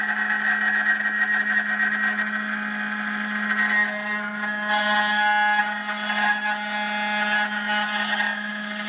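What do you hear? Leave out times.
Spindle of an N-Gravetek Y4S desktop CNC engraving machine running and milling a carved bust held on its rotary axis: a steady hum under a high whine of several steady tones, with cutting noise that swells and eases as the tool moves.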